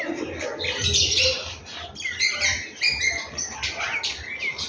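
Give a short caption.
Many house sparrows chirping in a dense, continuous chatter.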